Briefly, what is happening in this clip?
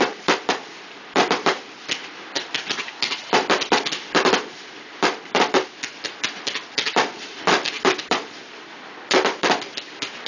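Fireworks display: aerial shells bursting in a dense barrage of sharp bangs. The bangs come in quick clusters of several reports, with short lulls between.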